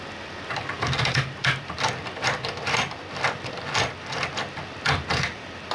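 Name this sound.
lock cylinder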